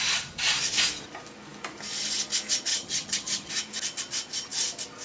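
Small towel wiping coarse kosher salt out of a cast iron skillet after a salt-and-lemon scrub: gritty rubbing strokes that speed up from about two seconds in, to around three or four a second.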